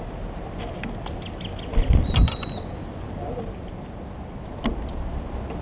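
Small songbirds giving brief, high chirps and call notes at a seed feeder. A quick burst of sharp clicks and knocks about two seconds in is the loudest sound, and there is one more click near the end.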